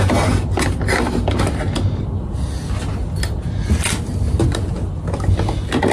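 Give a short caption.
PVC-sheathed three-core-and-earth cable being pushed and pulled through plastic dry-lining back boxes: rubbing and scraping with irregular clicks and knocks.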